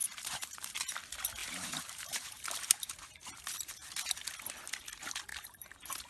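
A Labrador retriever pawing and digging in shallow water at a stony lake edge: irregular splashing and clacking strokes, with one sharp knock about two and a half seconds in.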